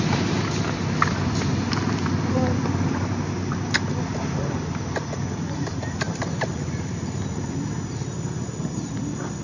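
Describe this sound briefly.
Outdoor ambience.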